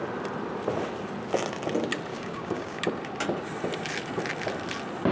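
Scattered sharp crackles and pops from consumer fireworks, then a louder burst lasting under half a second near the end as a lit firework's fuse catches.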